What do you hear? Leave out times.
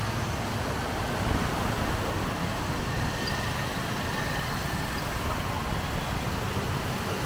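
City street traffic: a steady rumble of passing engines.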